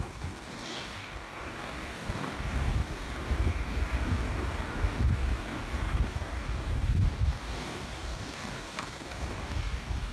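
Skis hissing and scraping steadily over groomed snow while skiing downhill, with wind buffeting the microphone in low gusts.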